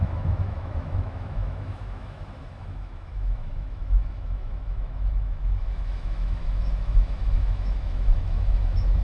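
Low, steady rumble of a car being driven, growing louder about a third of the way in.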